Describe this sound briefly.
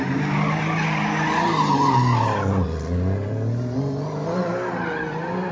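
A car drifting: its engine revs rise and fall while the rear tyres squeal and skid on the pavement.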